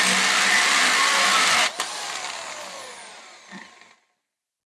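DeWalt DWD520 corded hammer drill running a 1-inch masonry bit into a concrete block. About two seconds in it is switched off with a click, and the motor winds down, its whine falling in pitch and fading over about two seconds.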